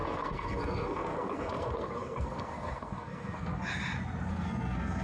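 Wind buffeting a phone's microphone during a bicycle ride: a steady rush of noise with heavy, fluttering low rumble.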